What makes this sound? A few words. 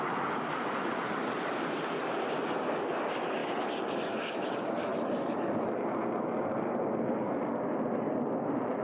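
jet aircraft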